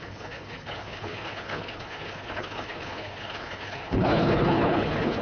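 Rain falling steadily, with many small drops pattering. About three and a half seconds in, a sudden loud low rumble sets in and carries on.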